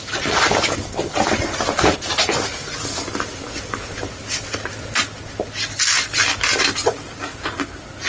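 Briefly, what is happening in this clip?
Fabric of a Wellensteyn Schneezauber jacket being cut and ripped: a faint, irregular run of short cutting and tearing sounds.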